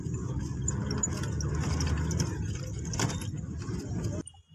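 Cabin noise inside a moving bus: a steady engine and road rumble with light rattles and clicks. It cuts off suddenly near the end.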